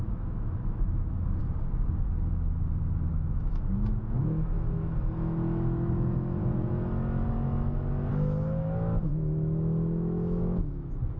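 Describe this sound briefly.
BMW M6's twin-turbo V8 heard from inside the cabin under hard acceleration: a steady drone.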